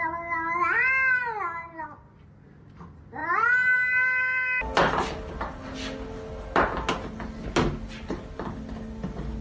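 A cat meows twice. The first call is long and rises in pitch part-way through; the second follows after a short pause. After that come a few sharp knocks and thumps from a cat leaping onto a hanging ball-shaped pod, over a low steady hum.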